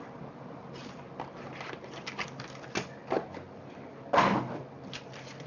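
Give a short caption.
Hands tearing and peeling open a foil card-pack wrapper and handling the cards, a run of crinkling rustles and small clicks.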